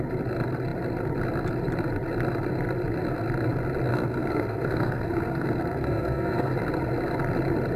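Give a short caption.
Wind rushing over a handlebar-mounted camera's microphone as a road bike picks up speed downhill, starting after a few light knocks and growing steadily louder.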